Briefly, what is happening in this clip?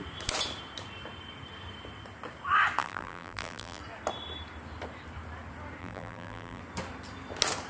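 Cricket bats striking balls in practice nets: a series of sharp, irregularly spaced cracks, about ten over the stretch, some louder and nearer, others fainter from neighbouring nets.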